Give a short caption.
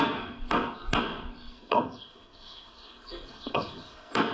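Hammer blows tapping a drain-plug fitting into a hole drilled through a boat's transom.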